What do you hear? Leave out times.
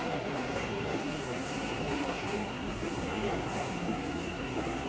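R179 subway train pulling into an underground station and slowing to a stop. Its cars pass close by with a steady, loud rumble of wheels on rail, scattered clicks, and thin high whining tones.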